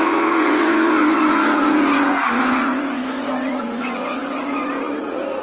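A drift car's engine held at high revs while its rear tyres spin and squeal sliding sideways through a corner. The engine note dips once about two seconds in, then fades as the car moves away.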